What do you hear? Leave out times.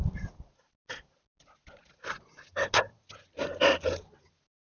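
A rock climber breathing hard from exertion on a hard climb, in irregular heavy gasps, some close and deep.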